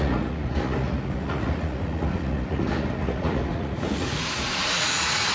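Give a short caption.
Departing train coaches rumbling over the track, with wheels clicking on rail joints.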